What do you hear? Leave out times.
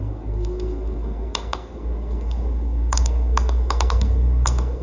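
Sharp clicks, one at a time and in quick runs, from tactile pushbuttons being pressed and the relays of an 8-relay module switching the effect loops of a DIY Arduino MIDI switcher.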